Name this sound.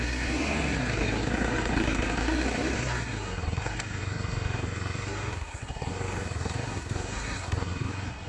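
motorcycle engine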